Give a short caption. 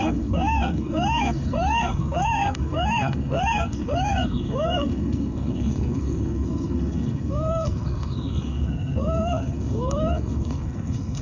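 Baby macaque calling.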